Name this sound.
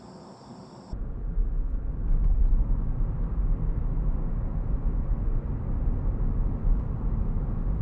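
insects, car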